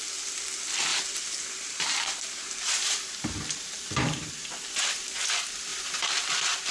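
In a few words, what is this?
faucet and frying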